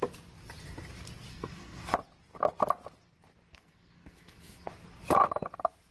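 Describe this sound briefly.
Knocks and clunks of a heavy truck driveshaft being handled and rolled over on a wooden block.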